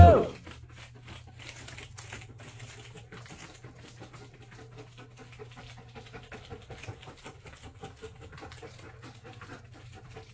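German Shepherd's claws clicking quickly and irregularly on plastic floor tiles as the dog moves about, with the dog panting.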